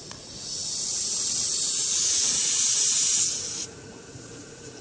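Steam hissing from a 1910 Stanley Steamer, swelling over about a second, holding for about three seconds, then cutting off suddenly.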